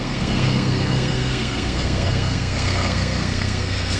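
A vehicle engine running steadily at low revs, a low hum.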